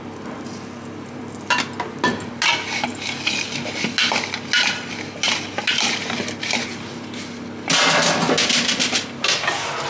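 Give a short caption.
A metal spoon clinks and scrapes against a glass bowl as sliced potatoes are tossed with oil and spices, in scattered sharp taps.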